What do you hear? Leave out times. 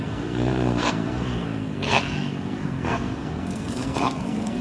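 Small dirt bike engine running and revving as it is ridden across dirt, its pitch rising and falling.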